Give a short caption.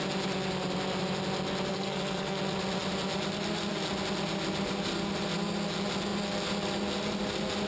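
DJI Phantom quadcopter's electric motors and propellers buzzing steadily in flight, heard up close from the camera on the drone, the pitch shifting slightly now and then as it manoeuvres.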